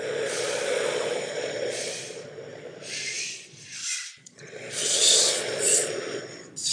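Breathy, hissing whooshes made by a person's mouth to imitate ocean waves, rising and fading in about five swells.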